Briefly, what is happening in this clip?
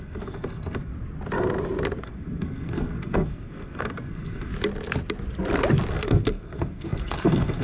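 A kayak moving on the water: splashing and water sloshing, with scattered knocks and thumps against the hull.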